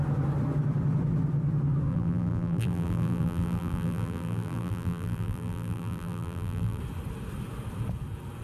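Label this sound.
vehicle engine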